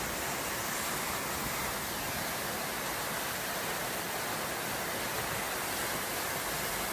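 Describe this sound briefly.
Standing river wave: fast water churning into white water, a steady, unbroken rush.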